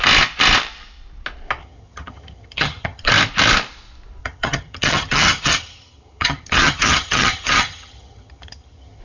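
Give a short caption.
Cordless impact driver running in a long series of short bursts, driving and snugging the bolts on a transfer case's split case halves in a crisscross pattern.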